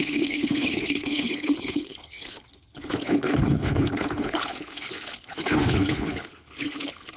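A thin stream of water pouring into a plastic tub of muddy water, breaking off about two and a half seconds in. Then a hand swishing and sloshing through the water in the tub, with two louder surges.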